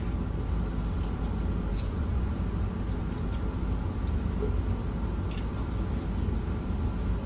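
A person chewing fried food with the mouth closed, with a few faint crisp mouth sounds, over a steady low hum.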